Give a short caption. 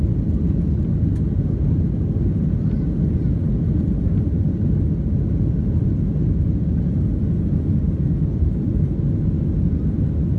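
Steady low rumble inside the cabin of a Ryanair Boeing 737-800 climbing after takeoff: the jet engines and the airflow over the fuselage.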